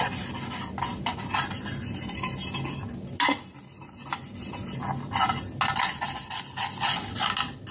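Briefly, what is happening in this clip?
Toothbrush bristles scrubbing the aluminium body of a GI rifle magazine wet with acetone, to lift old adhesive residue. The scrubbing is brisk and continuous.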